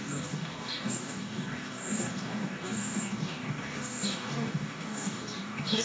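Small birds chirping: short, high, falling chirps about once or twice a second, over a low, uneven hum.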